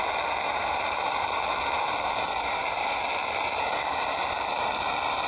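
Steady shortwave static hissing from an XHDATA D-808 portable radio's speaker, tuned to 11720 kHz, with no programme audio yet; it starts a moment in.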